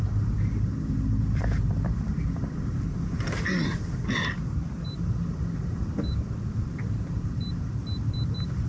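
Steady low rumble on a bass boat, with a few brief knocks and rustles about three and a half seconds in and a few faint short high beeps in the second half.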